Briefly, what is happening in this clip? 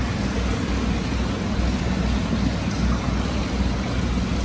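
Free-flowing hot spring water pouring through a round stone basin and spilling over its rim into the bath, a steady rush of running water.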